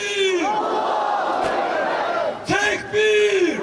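A man shouts a slogan twice through a microphone, a loud held cry each time, and a large crowd shouts back between the calls in a call-and-response chant.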